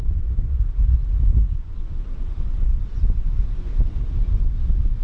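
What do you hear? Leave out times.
Wind buffeting the microphone throughout, a steady low rumble.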